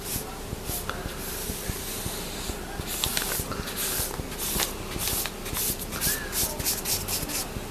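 Watercolor paintbrush brushed across a paper page, faint: a few long swishes at first, then a run of quick short strokes in the second half.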